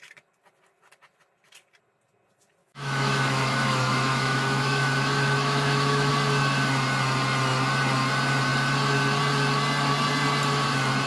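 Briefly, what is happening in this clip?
Knife slicing raw pork on a plastic cutting board: scattered short cuts and taps.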